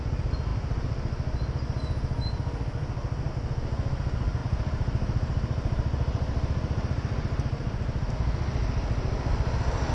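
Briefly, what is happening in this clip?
Honda PCX 125 scooter's single-cylinder engine running at low revs in slow traffic, a steady low rumble.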